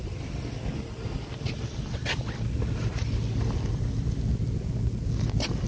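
Steady low outdoor rumble of background noise, with a few faint short clicks.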